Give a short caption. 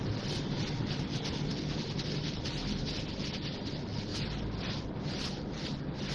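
Plastic-gloved, water-wetted hands rolling ground beef mince into kofta balls.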